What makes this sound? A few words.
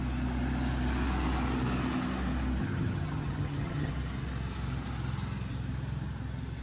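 engine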